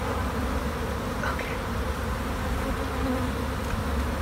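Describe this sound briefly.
Honeybees from a freshly opened package buzzing steadily as a swarm in the air and on the box.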